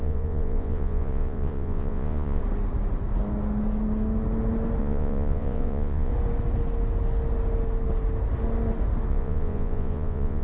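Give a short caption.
Porsche Boxster S (987.2) 3.4-litre flat-six engine under way at speed.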